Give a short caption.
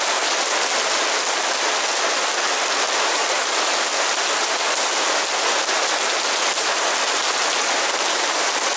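Mild, steady rain falling on a roof and the ground: an even hiss dense with small drop ticks, unchanging throughout.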